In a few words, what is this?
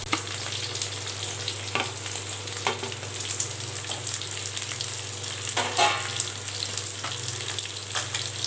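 frying pan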